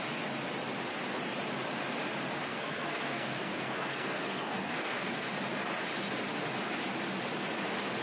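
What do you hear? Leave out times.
PLGR-150 EPS foam granulator running with a steady, loud rushing noise.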